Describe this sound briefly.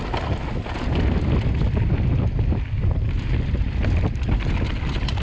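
Wind rushing over the on-board camera microphone of a downhill mountain bike descending a dirt trail, with tyres crunching on dirt and the bike rattling and knocking over rough ground.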